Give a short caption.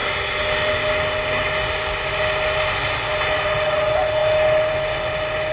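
Airbus A320neo airliner's turbofan engines running at low taxi power as it rolls along the runway after landing.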